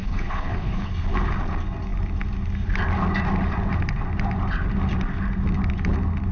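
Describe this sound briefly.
Combine's engine running steadily as the machine drives along, a loud low rumble, with the rattle and occasional clanks of loose sheet metal as it rolls over bumps onto a rough field lane.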